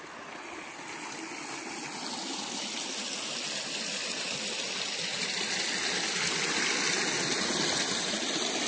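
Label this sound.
stream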